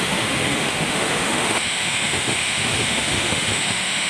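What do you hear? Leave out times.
Industrial vertical band saw running and ripping a balsa wood plank: a loud, steady rushing noise of motor and blade in the wood, with a few brief dips.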